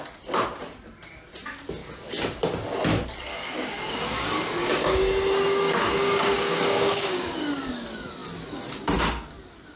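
Cordless stick vacuum cleaner motor spinning up, running steadily for about two seconds, then winding down. Sharp knocks and clicks of the vacuum being handled come before, during and near the end.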